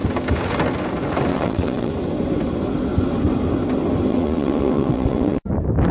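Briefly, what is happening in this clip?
Typhoon wind and rain lashing a building: a loud, steady rushing with deep rumbling gusts and many small spatters of rain.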